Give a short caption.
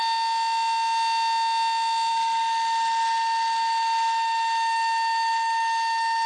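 Sterling M10 civil defense siren sounding a loud steady tone during a siren test.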